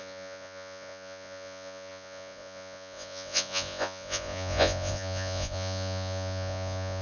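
A few sharp taps and clicks, then a steady low electrical hum starts about four seconds in, over a faint steady whine.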